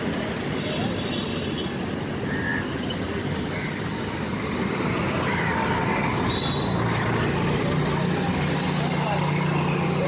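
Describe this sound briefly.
Street traffic noise with motor vehicles passing.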